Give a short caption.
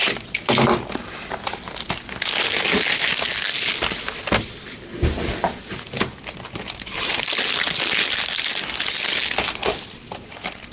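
Plastic wrapping on a sealed box of baseball cards being torn and crinkled, and foil-wrapped card packs rustling as they are handled.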